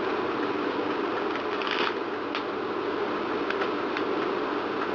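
Shredded cheddar cheese being sprinkled over a dish of baked macaroni: a few faint ticks and rustles from the handling, about two seconds in and again near the end, over a steady low hiss of room noise.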